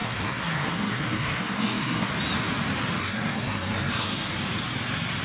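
Steady outdoor ambience: a constant high-pitched insect drone over a low, even rumble like distant road traffic.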